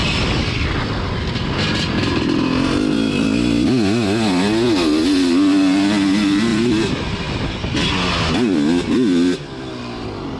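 Sidecarcross racing outfit's motorcycle engine, heard close from on board, revving hard and rising and falling quickly as it is ridden round a dirt motocross track. The revs drop briefly near the end, then pick up again.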